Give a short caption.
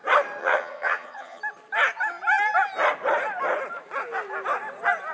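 A team of harnessed sled huskies barking and yipping without pause, many voices overlapping: the eager noise of sled dogs hooked up and waiting to run.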